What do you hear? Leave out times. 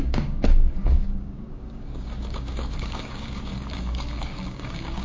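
Liquid poured onto carrot pieces in a tall glass canister.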